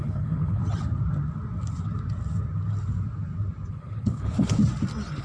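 Car driving, its engine and tyre noise heard from inside the cabin as a steady low rumble, with a few short thumps about three and a half to four and a half seconds in.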